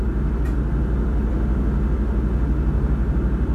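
Steady low background hum with a fast, even flutter, and one faint tick a little under a second in.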